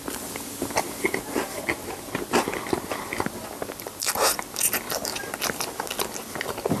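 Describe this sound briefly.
Close-up chewing of Oreo cookies-and-cream icebox cake, with crisp crunches of cookie pieces among the wet chewing. Many irregular clicks run throughout.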